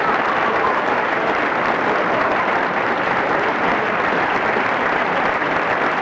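Audience applause: dense, steady clapping at an even level throughout.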